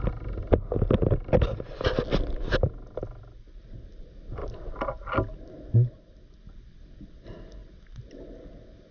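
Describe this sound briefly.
Water splashing and sloshing around a spearfisher's camera in the water, in uneven bursts.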